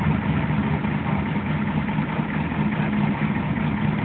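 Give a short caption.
Ikarus 280 city bus's diesel engine running steadily, heard from inside the passenger cabin as a low, even hum.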